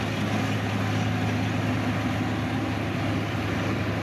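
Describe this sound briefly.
New Holland 8070 combine harvester running in the field, its engine and threshing machinery giving a continuous low drone.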